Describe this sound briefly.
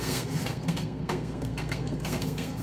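Packaging being handled and opened: rustling and crinkling, with scattered small clicks and knocks, over a steady low hum.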